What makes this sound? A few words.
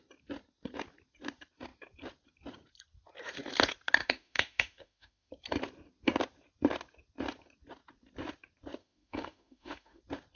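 chewing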